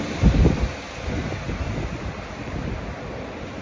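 Wind buffeting the microphone: a low, uneven rumble with a strong gust about half a second in.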